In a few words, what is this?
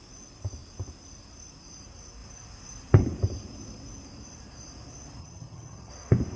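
fireworks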